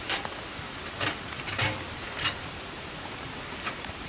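Scattered light clicks and knocks, like small objects being handled, about six at irregular intervals with the sharpest about one and a half seconds in.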